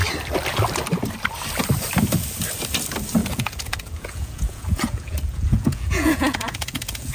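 Water splashing and sloshing around a small boat, with irregular knocks and clatter throughout. A short pitched voice-like sound comes twice in the last few seconds.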